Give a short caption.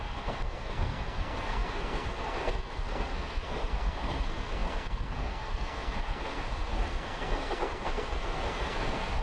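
DEMU (diesel-electric multiple unit) train running, heard from on board: a steady, loud rumble with a few scattered knocks from the wheels passing over rail joints.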